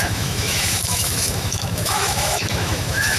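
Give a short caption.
Hands crumbling dry, gritty charcoal sand-cement and letting the grains pour and patter down.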